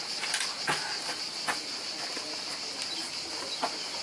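Steady high-pitched buzzing of an insect chorus, with a few faint sharp clicks scattered through it, the clearest about a second in.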